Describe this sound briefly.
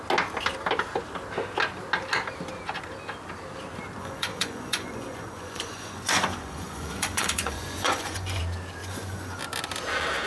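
Hand tools clicking and scraping against metal bolts in irregular knocks while working loose bolts in a vehicle's wing.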